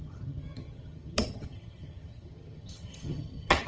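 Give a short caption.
A few sharp clicks and knocks as a pair of blue-handled cutting pliers is handled at a circuit board and set down on a workbench.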